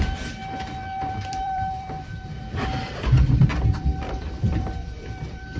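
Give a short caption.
Tornado warning siren sounding one steady tone whose level rises and falls.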